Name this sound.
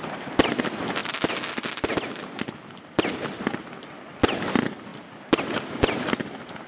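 fireworks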